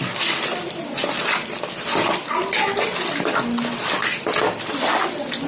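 Raw chicken pieces being mixed by hand with a ginger-garlic paste and spice-powder marinade in a plastic bowl: irregular clicks and knocks as the pieces are pressed and turned against the bowl.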